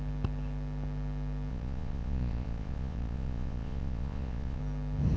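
Steady electrical mains hum, with a single sharp click a little under half a second in.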